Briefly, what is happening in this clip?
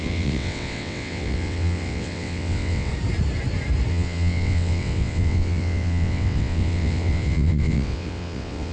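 Indistinct voices of people in the open over a steady low rumble.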